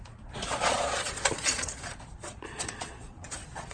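Light rustling and scattered small clicks of cut-up plastic bottle pieces being handled and stacked.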